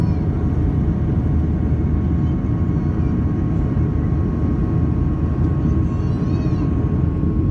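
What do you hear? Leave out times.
Steady cabin roar of a jet airliner climbing after takeoff: engine and airflow noise heard from a window seat over the wing. A thin steady whine sits above the roar.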